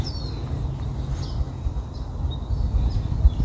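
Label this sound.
bird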